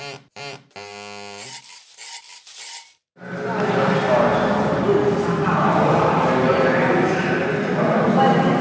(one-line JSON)
{"title": "Zeleznicka stanica, (Train station) Belgrade", "date": "2011-06-15 17:44:00", "latitude": "44.81", "longitude": "20.46", "altitude": "77", "timezone": "Europe/Belgrade"}